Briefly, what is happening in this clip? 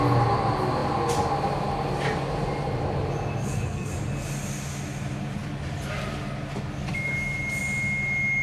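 Docklands Light Railway train's electric traction motors whining down in pitch as it brakes to a stop in a tunnel station, with a few sharp clicks.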